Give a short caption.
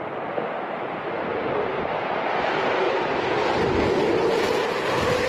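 Blue Angels F/A-18 Super Hornet jets at full power as four of them take off in formation and climb away, their jet noise sweeping up and down in pitch as they pass.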